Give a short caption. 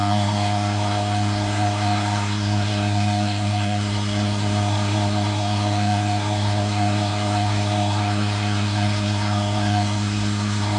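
Cotton candy machine running flat out with no dimmer or speed control, powered straight from a battery charger, giving a loud, steady electric hum with no change in pitch.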